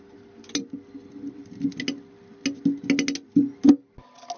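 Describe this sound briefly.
Handling noise from a cast gearbox housing and a sheet of gasket paper on a cardboard-covered bench: irregular clicks, taps and scraping.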